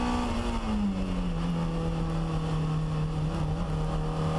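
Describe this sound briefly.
Honda K20 inline-four in a Toyota MR2 Spyder, heard from inside the cabin while driven hard on track.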